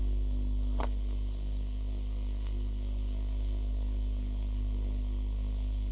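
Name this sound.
mains hum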